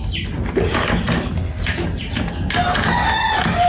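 Small plastic Lego bricks clicking and clattering against each other and a plastic container as they are picked through by hand, in a run of short separate clicks. A faint drawn-out call with a slight fall in pitch comes near the end.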